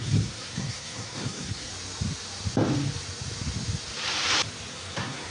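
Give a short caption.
Water pouring and splashing as a stainless-steel cylinder is rinsed and emptied of dark sludge into a plastic bucket. The rushing pour comes in spells.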